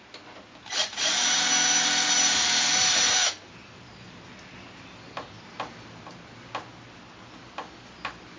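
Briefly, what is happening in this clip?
Power drill with a small bit drilling new fixing holes in the edge of a uPVC door for a replacement multipoint lock, running in two bursts.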